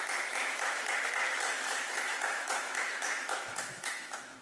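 Audience applauding, with sharp individual claps standing out over the crowd's clapping, which fades away near the end.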